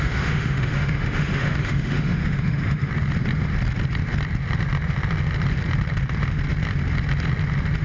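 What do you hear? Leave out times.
Loud, steady rush of freefall wind buffeting the camera's microphone, a low rumble under a hiss that swells now and then.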